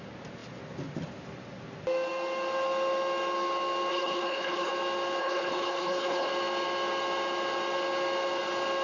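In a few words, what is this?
thickness planer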